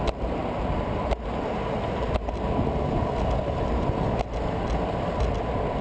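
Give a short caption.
Steady rumble of a bicycle rolling over the bridge sidewalk, picked up by a handlebar-mounted camera, with wind on the microphone and traffic passing on the roadway alongside. Frequent light knocks come through as the bike and camera jolt over the pavement.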